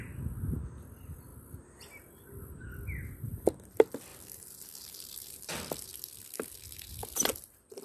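Liquid poured from a bottle spattering onto dry leaves and grass, with a few sharp taps. A bird chirps twice in the first few seconds.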